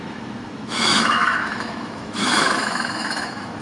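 Two puffs of breath blown hard into a small tube in the handle pivot of a wooden puzzle box, the first about half a second in and the second about a second and a half later, each lasting about a second and fading away. The air spins a fan inside that draws back the latch and unlocks the box.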